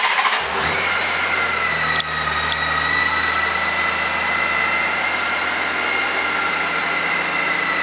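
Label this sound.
motorcycle engine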